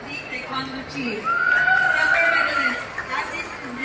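A person's long, high-pitched yell, held for about a second and a half from about one and a half seconds in, over the chatter of a crowd.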